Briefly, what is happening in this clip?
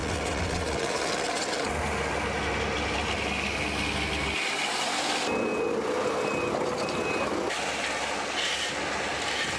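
Heavy road-paving machinery at work: the engines of an asphalt paver and roller running steadily, with scraping and clanking from the laying of fresh asphalt.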